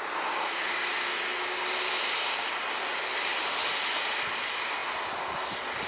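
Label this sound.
engine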